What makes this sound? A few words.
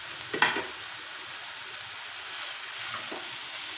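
frying pan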